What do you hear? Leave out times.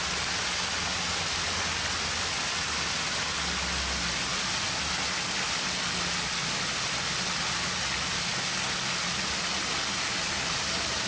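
Water pouring in a curtain off the rim of a mushroom-shaped splash-pad fountain and splashing down, a steady rushing sound with a faint low hum underneath.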